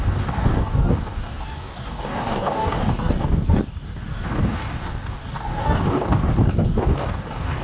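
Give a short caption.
Wind buffeting the microphone of a camera skiing downhill.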